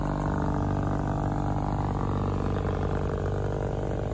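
Motorcycle engine running at idle. Its note changes about half a second in, then settles into a steady, even throb.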